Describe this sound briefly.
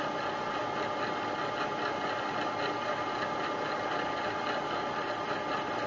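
Milling machine cutting a keyway into an 8 mm turned, ground and polished steel shaft with a 2 mm three-flute end mill: a steady, loud machining whine made of several held tones.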